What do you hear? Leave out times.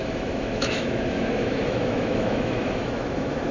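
Car interior noise while driving.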